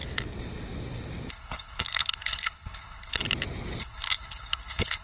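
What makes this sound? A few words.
underwater clicks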